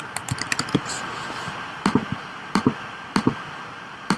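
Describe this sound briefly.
Typing on a computer keyboard.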